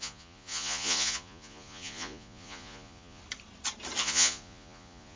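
Clicking and rattling as the soldered wire splice is handled and taken out of a bench vise, in short clusters, the two biggest about half a second in and about three and a half seconds in.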